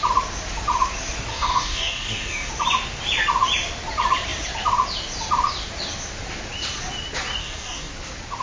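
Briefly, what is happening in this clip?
Birds chirping in the background.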